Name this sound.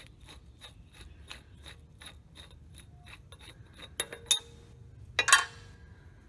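spindle nut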